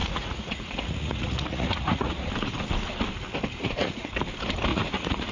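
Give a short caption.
Mountain bike being ridden along a rough dirt trail: tyres rumbling over the ground, chain and frame rattling, with many sharp knocks from bumps and wind noise on the action camera's microphone.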